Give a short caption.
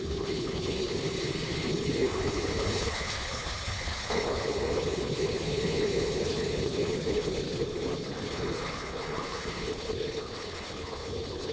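Motorbike engine running on the move, nearly buried under wind rushing over the microphone.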